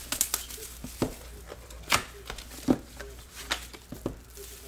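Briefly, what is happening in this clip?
Plastic shrink wrap being torn and peeled off a trading-card box: a run of crinkling and crackling.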